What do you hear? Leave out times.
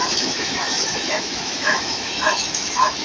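Empty grain hopper cars of a long freight train rolling past with a steady noise of wheels on rail.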